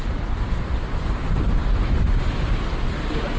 From the station platform to export direction
Xinfeng Township, Hsinchu County, Taiwan, 7 February 2017, ~13:00